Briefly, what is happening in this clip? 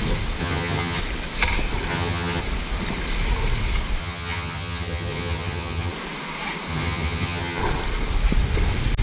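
Wind buffeting the microphone in gusts.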